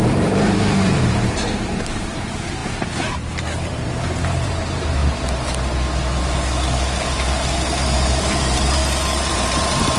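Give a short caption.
Subaru Legacy B4 2.0GT's turbocharged EJ20 flat-four engine idling just after start-up.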